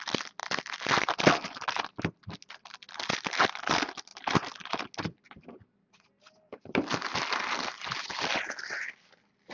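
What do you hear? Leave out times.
Trading-card pack wrappers being torn open and crinkled while a stack of cards is handled, in bursts of crackling with short pauses.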